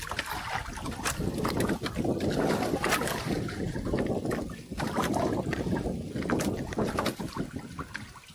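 Water sloshing and lapping around a small wooden outrigger fishing boat, with a rushing noise of wind and water and scattered light clicks and knocks as handline and gear are handled aboard.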